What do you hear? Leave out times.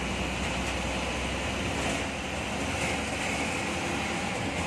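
Inside the cabin of an MSRTC state transport bus under way.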